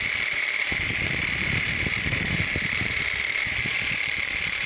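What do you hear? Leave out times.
Electric demolition hammer running a wide scraper blade across a concrete floor: a steady, high-pitched motor and hammering rattle.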